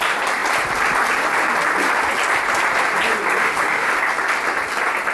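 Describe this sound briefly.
Audience applauding.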